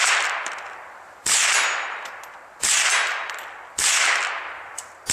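Marlin Model 60 .22 LR semi-automatic rifle firing five shots about one and a half seconds apart at a steel gong. Each sharp report is followed by a ring that fades over about a second.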